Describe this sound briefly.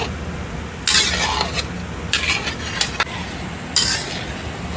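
Metal ladle stirring and scraping against a stainless steel wok, with irregular clinks and taps, as prawns and chilli are stirred in a watery sauce that is heating up with a faint sizzle. A steady low hum runs beneath.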